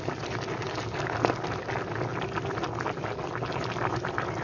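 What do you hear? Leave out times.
Meat boiling in water in an open clay pot: steady bubbling, with a few light knocks as a wooden spoon stirs it.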